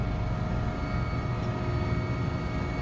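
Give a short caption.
Helicopter's turbine engines and rotor running steadily as it comes in to land, heard from inside the passenger cabin.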